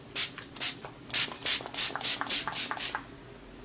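Anastasia Beverly Hills Dewy Set setting spray being pumped onto the face: about a dozen short sprays in quick succession, stopping about three seconds in.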